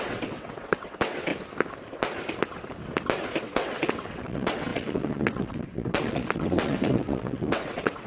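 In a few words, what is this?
fireworks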